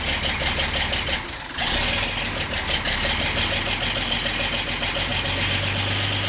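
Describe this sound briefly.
Finn-Ursus 1224's turbocharged six-cylinder diesel engine running steadily, still cold just after a cold start at −7 °C, heard from inside the cab.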